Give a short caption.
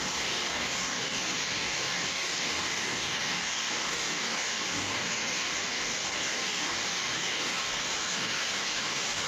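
Industrial paint can crusher/grinder running: loud, steady machine noise that holds level throughout.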